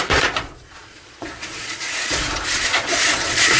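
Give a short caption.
Stiff-bristled brush scrubbing the dirty fins of an air-handler A-coil (evaporator coil) in quick, repeated scratchy strokes.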